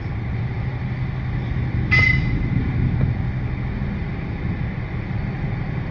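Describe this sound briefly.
Steady low machinery drone of a drilling rig heard during a ride up the derrick on a manrider hoist.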